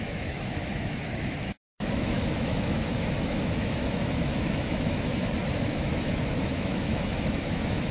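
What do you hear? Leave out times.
The River Clyde in spate after heavy rain, rushing over rapids and falls in a steady, even wash of water noise.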